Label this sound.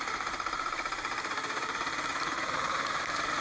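kart engine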